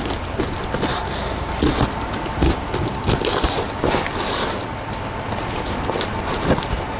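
A cardboard parcel being opened by hand: scraping and crinkling of cardboard and wrapping, with irregular sharp clicks and knocks.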